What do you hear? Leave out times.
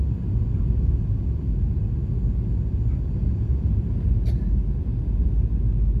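Cabin noise of a Boeing 737-800 on approach to landing: the steady, low rumble of its CFM56 turbofans and the airflow.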